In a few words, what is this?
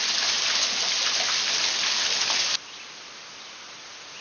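water splashing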